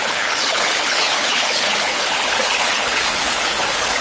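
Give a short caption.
Water of a karst spring resurgence running as a shallow stream over stones: a steady rushing and gurgling.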